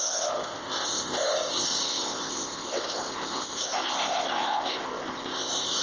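Dosa batter sizzling on a hot iron tawa while a steel spatula spreads it in circles, scraping over the pan.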